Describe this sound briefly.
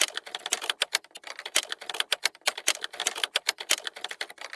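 Rapid typing: a dense, irregular run of key clicks that goes on throughout.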